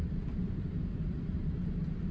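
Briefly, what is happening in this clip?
Cabin noise inside a Boeing 787-8 airliner during descent: a steady low rumble of the engines and airflow, heard from a seat over the wing.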